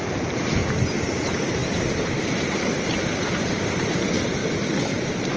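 Mountain stream rushing over rocks: a steady, even rushing noise.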